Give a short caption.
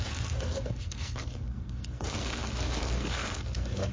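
Hands rummaging through foam packing peanuts in a cardboard box, rustling and crinkling in several bursts with short pauses between them.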